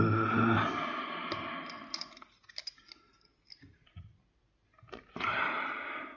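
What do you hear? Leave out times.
Small metal screwdriver bits rattling and clicking as they are sorted through and one is swapped into a magnetic screwdriver.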